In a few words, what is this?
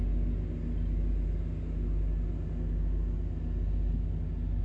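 road roller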